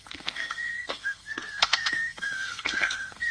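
A man whistling a tune, one wavering note line stepping between a few pitches. Scattered light knocks come from a stick being stirred in a large metal tub.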